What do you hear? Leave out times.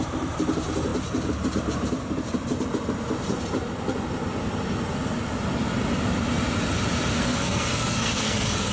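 Diesel freight locomotive running slowly along the track.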